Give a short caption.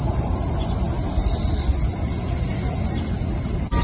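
Insects shrilling steadily in a high, even drone over a low wind rumble.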